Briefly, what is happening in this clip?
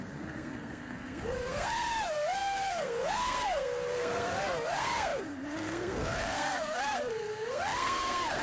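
Racing quadcopter's brushless motors and propellers whining through the onboard camera's microphone, the pitch rising and falling constantly with the throttle.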